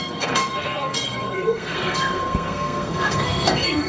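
Mine-ride train running on its track: a steady high squeal lasting most of these seconds, with a few sharp metallic clanks.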